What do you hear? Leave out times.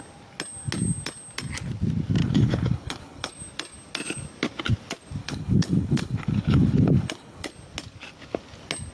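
Flat steel chisel blade tapping and scraping into cemented gravel to pry out an embedded crystal: many sharp metallic clicks, some with a brief high ring, over gritty scraping.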